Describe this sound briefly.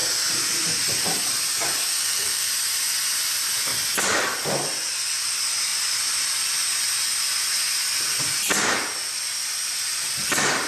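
Pneumatic brad nailer driving 1¼-inch brads into pine boards.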